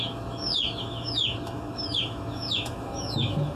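A bird chirping over and over: about six short, high calls, each sliding downward in pitch, coming evenly about every two-thirds of a second.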